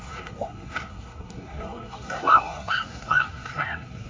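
A small child's short, high-pitched squeals, about five in quick succession in the second half, each rising and falling in pitch.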